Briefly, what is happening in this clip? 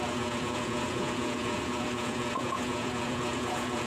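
A steady mechanical hum with several held tones, like a small motor running.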